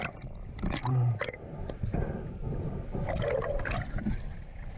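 River water gurgling and sloshing around a camera that is underwater or breaking the surface, with scattered knocks and bumps.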